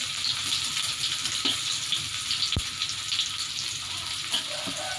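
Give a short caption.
Chopped shallots and garlic sizzling in hot oil in a wok: a steady hiss with scattered crackles, and one sharp click late on.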